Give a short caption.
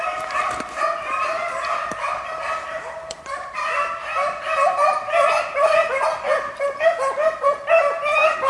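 A pack of beagles baying while running a rabbit's track. Long drawn-out bays come first.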